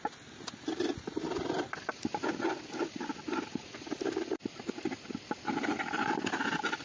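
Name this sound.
wood rasp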